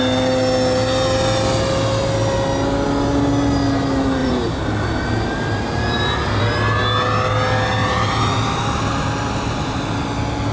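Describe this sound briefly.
Electric motor and propeller of a 55-inch balsa RC Super Decathlon flying past.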